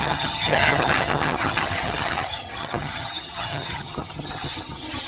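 Radio-controlled aerobatic helicopter flying a freestyle routine. Its rotors and motor give a steady high whine, loudest in the first second or so and then easing off a little.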